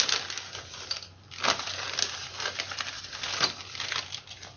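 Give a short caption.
Thin clear plastic bag crinkling faintly as it is opened and handled, in irregular crackles.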